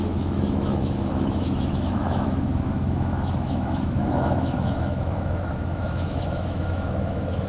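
A steady low motor drone, with a small bird trilling briefly about one and a half seconds in and again near the end.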